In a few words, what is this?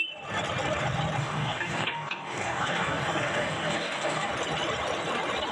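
drill press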